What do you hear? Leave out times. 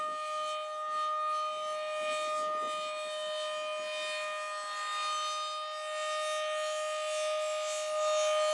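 Federal Signal 2001-DC rotating outdoor warning siren sounding a steady single-tone alert for a siren test. Its loudness slowly swells and fades as the horn turns toward and away from the listener.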